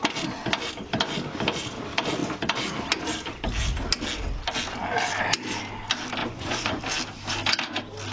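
Hand ratchet with a 17 mm socket clicking rapidly, back and forth, as it loosens the sway bar fastener on a Hyundai Genesis Coupe's rear suspension. A steady low hum comes in about halfway through.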